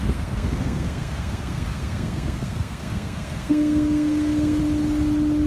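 Lighthouse foghorn sounding one steady, low, single-pitched blast of about two seconds, starting about three and a half seconds in and cutting off sharply. Underneath runs the constant rumble of heavy surf breaking on rocks, with wind on the microphone.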